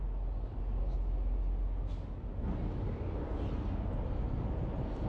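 Diesel truck engine idling with a steady low rumble.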